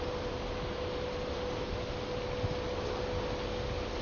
Unnamed Road, Костянтинівка, Донецька область, Украина - Промзона Константиновки
Звуки промышленного производства, ветер в деревьях и звуки птиц
Записано на Zoom H2n
Kostiantynivka, Donetska oblast, Ukraine, 10 August, 07:42